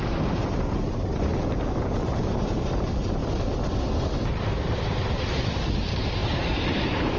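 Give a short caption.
Snowboard base and edges scraping steadily over icy, hard-packed groomed snow while riding, mixed with heavy wind rumble on the action camera's microphone.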